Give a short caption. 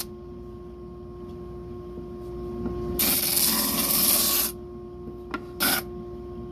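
Disc sander motor running with a steady hum while a glued-up wood block is pressed against the spinning sanding disc.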